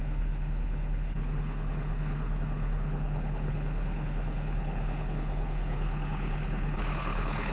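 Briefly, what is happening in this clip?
HEPCO HLB95B backhoe loader's diesel engine running steadily, heard from inside the cab.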